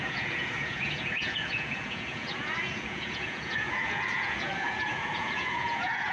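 A rooster crowing, faint at first and loudest near the end.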